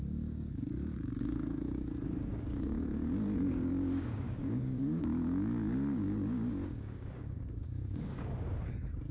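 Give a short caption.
Dirt bike engine being ridden on a motocross track, heard from on board.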